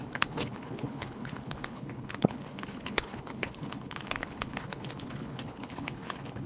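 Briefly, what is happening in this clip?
Wood fire burning in a fireplace, crackling: irregular sharp pops and snaps, a few much louder than the rest, over a steady soft rushing noise.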